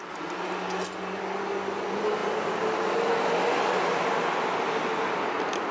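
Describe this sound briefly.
A vehicle passing.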